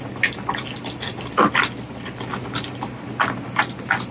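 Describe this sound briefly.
Close-miked chewing and wet mouth and lip smacks of a person eating curry and rice by hand, irregular clicks with a few louder smacks.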